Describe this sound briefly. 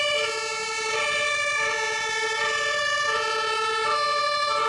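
Two-tone sirens of several fire engines sounding together, their alternating high and low notes overlapping out of step, with truck engine noise underneath as the vehicles pass.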